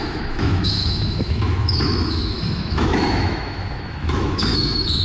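Squash rally: the ball cracking off rackets and walls about once a second, with short high squeaks of the players' court shoes on the wooden floor between shots.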